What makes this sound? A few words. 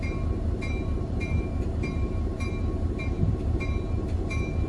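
diesel locomotive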